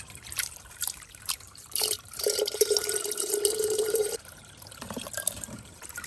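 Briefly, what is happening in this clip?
Shallow brook water trickling while a clear plastic container is dipped in and lifted out, water pouring and dripping off it.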